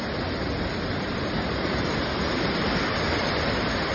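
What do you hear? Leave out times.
Steady, even rushing of torrential typhoon rain and floodwater.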